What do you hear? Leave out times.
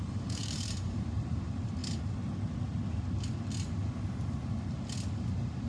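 Steady low outdoor rumble with a few brief, hissy rustles.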